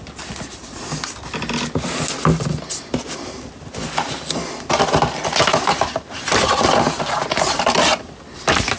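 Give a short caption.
Hands handling unboxing packaging: irregular rustling and scraping of the tablet's plastic film and of card and cardboard as a quick start guide is pulled from the box.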